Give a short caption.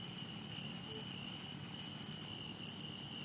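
Night insect chorus.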